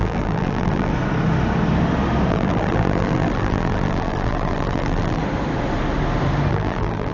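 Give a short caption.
Mercedes-Benz Integro intercity coach's diesel engine running loudly as the coach pulls away and turns.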